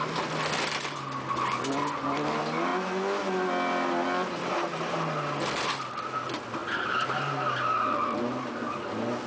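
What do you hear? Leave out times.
Rally car's engine heard from inside the cockpit at racing speed, its revs climbing and dropping again and again with gear changes and corners, with tyre squeal at times.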